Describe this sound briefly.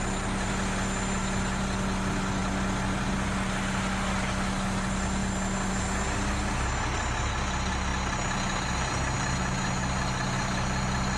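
Heavy truck engine running steadily while the rendering box's hydraulic tipper arm lifts a bin.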